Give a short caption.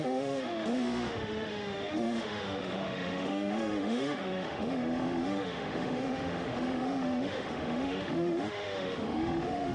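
Two-stroke dirt bike engine, fitted with a 340-gram flywheel weight, running under way and revving up and down over and over as the throttle is opened and closed.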